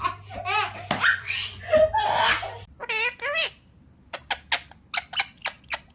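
A baby laughing for about three seconds. Then a white Indian ringneck parakeet gives one short call, followed by a quick run of sharp chirps, about five a second.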